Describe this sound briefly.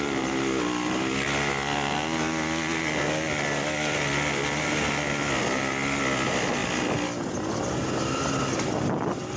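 Motorcycle engine running under way, its pitch rising and falling as the throttle opens and closes.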